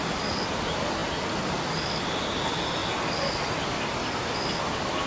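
Garden ambience: a steady background hiss with faint, short high-pitched chirps from insects or birds repeating about once a second, and one longer high note near the middle.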